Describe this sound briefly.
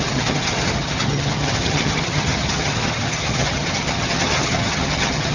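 Indian Railways passenger coaches rolling past on the track, a steady low rumble under an even hiss of rain.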